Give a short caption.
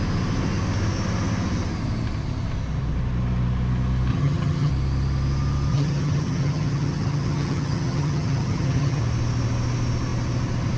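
Kenworth W900 dump truck's diesel engine pulling steadily, heard from inside the cab, with a faint high whistle above the engine note.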